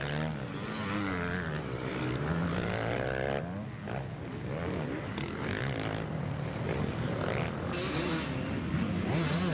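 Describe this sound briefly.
Several motocross bikes racing, their engines revving up and down over and over as riders accelerate and shift, with bikes passing close by.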